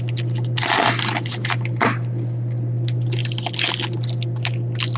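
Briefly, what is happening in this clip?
Foil-wrapped trading card packs and their cardboard box being handled, with packs torn open by hand: irregular crinkling, rustling and crackling over a steady low hum.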